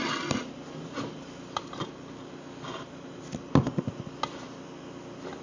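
Handling noise from a phone held close to the microphone: a brief rustle at the start, then scattered taps and knocks, the loudest cluster about three and a half seconds in.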